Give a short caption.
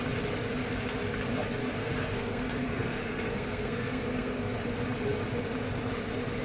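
Chicken pieces with sliced onion and bell peppers frying in a pan, a steady sizzle over a steady low hum.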